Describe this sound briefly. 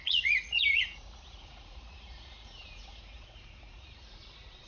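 Male rose-breasted grosbeak singing.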